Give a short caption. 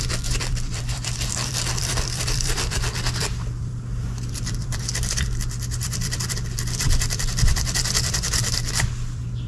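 A small stiff-bristled brush scrubbing a motorcycle fuel petcock part clean, in quick rapid strokes. The scrubbing comes in four bouts with short pauses between them, over a steady low hum.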